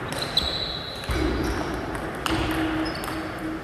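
Table tennis rally: the ball is struck by the rubber-faced paddles and bounces on the table, a handful of sharp, irregularly spaced clicks over a few seconds, with the last hit about three seconds in.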